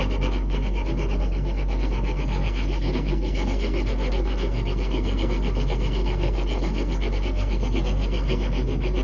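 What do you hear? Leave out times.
Felt-tip marker scribbling rapidly back and forth on paper, colouring in a drawing.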